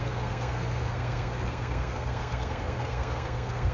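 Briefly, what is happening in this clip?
Creek water running steadily, a constant hiss over a steady low rumble.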